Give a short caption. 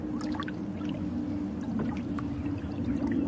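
Shallow muddy puddle water splashing and dripping as toy trucks are moved through it, with small scattered splashes throughout. Under it runs a steady low hum.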